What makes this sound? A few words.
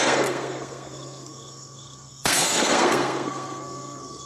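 revolver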